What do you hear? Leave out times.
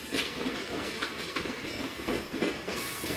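Tobu 500 Series Revaty electric train rolling over the track and points.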